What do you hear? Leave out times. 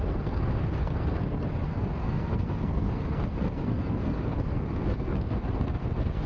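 Go-kart running at speed, heard onboard: a steady high engine note drifts gently up and down over a dense, continuous rush of wind and track noise.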